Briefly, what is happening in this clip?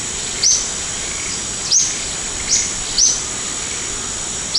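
Outdoor woodland ambience: a steady high insect drone.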